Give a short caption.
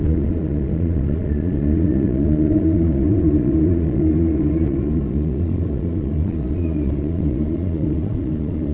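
Jet airliner cabin noise: a loud, steady engine roar with a constant low hum running through it.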